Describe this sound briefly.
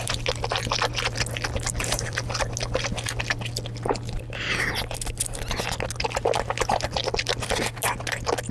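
Close-miked eating sounds of a person biting and chewing lobster meat: steady chewing with many short, quick clicks and crunches, some louder than others.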